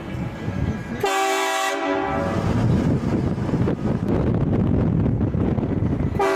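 Truck-mounted train horn on a Ford F-250 Super Duty pickup, blasting twice as a chord of several steady tones: about a second long just under one and a half seconds in, then a shorter blast near the end. The moving truck's steady engine and road noise runs between the blasts.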